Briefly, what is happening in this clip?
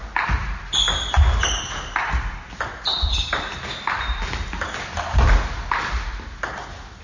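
Table tennis balls clicking off bats and the table in rallies, each hit a short sharp tick with a bright ping, in an irregular run throughout.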